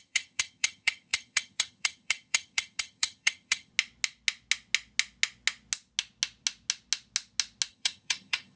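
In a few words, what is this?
tonearm housing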